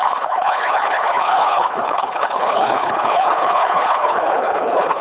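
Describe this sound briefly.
Traxxas Stampede 4x4 electric RC truck driving, heard close up from on board: the motor and gears whine, the pitch rising and falling with the throttle, over tyre and rolling noise.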